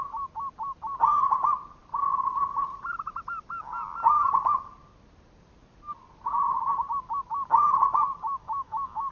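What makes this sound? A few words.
zebra dove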